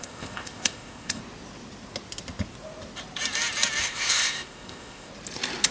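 Sony TCD-D3 DAT Walkman's exposed tape transport mechanism running a DAT cassette in test mode. It gives scattered light clicks, with a brief whir of about a second nearly three and a half seconds in.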